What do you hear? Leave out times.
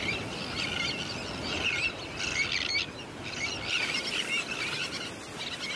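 Tern colony calling: many overlapping short, shrill calls from terns over a steady background hiss.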